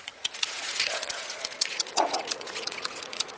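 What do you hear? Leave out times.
A husky puppy's paws pattering and scuffing on dry dirt and gravel in quick, irregular clicks, with a few short rising yelps from the puppy.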